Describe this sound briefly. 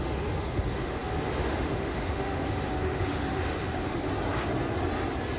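Jet airliner passing low overhead, its engines making a steady, even rushing noise.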